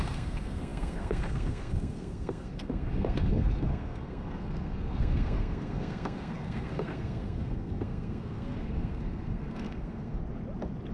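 Wind buffeting the microphone and choppy sea water lapping at a kayak's hull, with a few brief knocks.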